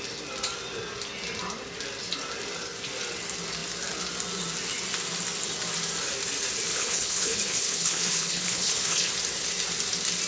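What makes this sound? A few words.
frying butter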